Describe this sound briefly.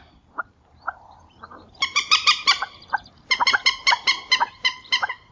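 Common moorhen fighting call: short clucking notes repeated in rapid series, in bouts separated by brief gaps, with scattered single notes between them.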